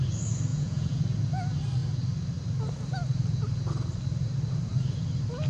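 Macaques giving short squeaky calls, a few scattered through, over a steady low rumble.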